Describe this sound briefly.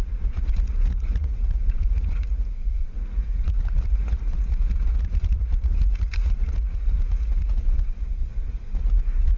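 Mountain bike riding down a rough dirt singletrack, its frame and parts rattling with constant small knocks over the bumps, under heavy wind rumble on a helmet-mounted camera's microphone.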